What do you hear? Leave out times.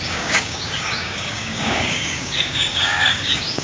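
Small birds chirping and calling over a low outdoor hiss.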